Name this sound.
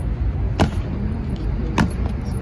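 marching footsteps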